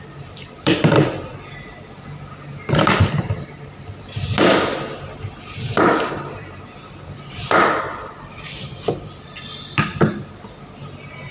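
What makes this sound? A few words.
knife cutting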